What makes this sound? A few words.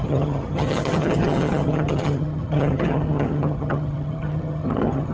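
garbage truck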